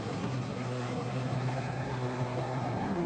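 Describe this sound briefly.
A large vehicle's engine running with a steady low hum over wind and traffic noise.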